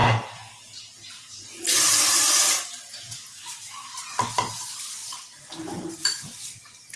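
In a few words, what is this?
mortar and pestle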